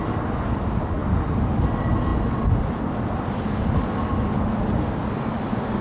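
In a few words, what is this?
siren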